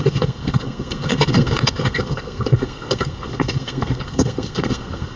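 Irregular small clicks, taps and rubbing from hands working a washing machine's rubber door seal into place around the drum opening.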